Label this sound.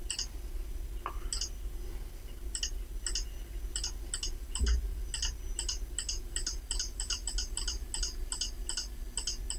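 computer mouse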